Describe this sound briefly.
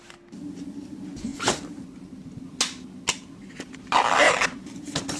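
Rustling, crinkling and light knocks of toiletry packets and small items being handled and packed into a fabric tote bag, over a steady low hum.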